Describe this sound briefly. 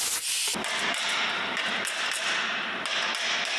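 Power-tool work on an aluminium carrier rack in three stretches. First a cordless drill runs as the rack's screws are driven out.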